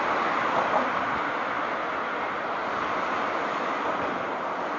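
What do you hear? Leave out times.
Tobu 10000-series electric train rolling slowly along the track.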